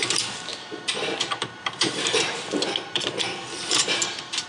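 A wrench turning the threaded side adjuster of a Toyota third-member differential, with irregular metal-on-metal clicks and scraping.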